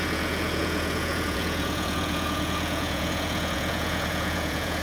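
Tractor diesel engines idling steadily, an even low hum with no change in speed.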